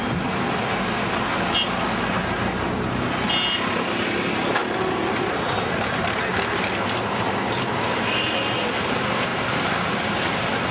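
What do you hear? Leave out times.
Train running through a railway yard: a loud steady rumble, with a few short high-pitched toots.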